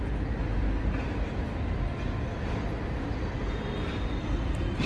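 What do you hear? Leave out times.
Steady low rumbling background noise.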